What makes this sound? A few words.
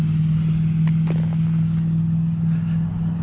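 engine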